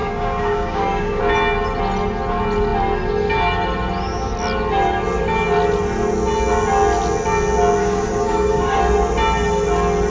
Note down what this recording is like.
Montignac, Rue Du Calvaire, bees and bells